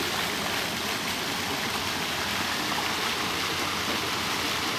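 Splash-fountain water jets spraying up from the paving and splashing back down: a steady, loud hiss.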